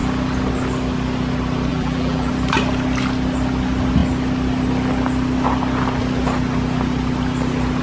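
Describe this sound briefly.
A steady mechanical hum, like a motor running, with a couple of brief clicks.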